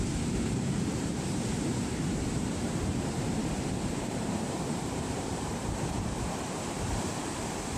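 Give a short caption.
Big ocean waves breaking and washing up the beach: a steady, loud rush of surf, with wind on the microphone.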